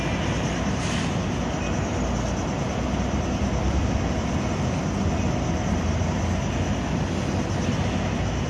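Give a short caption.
Steady low rumble of a boat's engine, with wind on the microphone.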